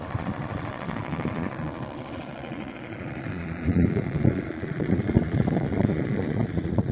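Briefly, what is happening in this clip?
Front-loader farm tractor's engine running as the tractor drives about.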